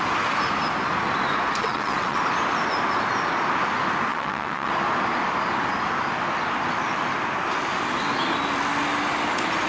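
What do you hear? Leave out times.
Steady hum of distant road traffic.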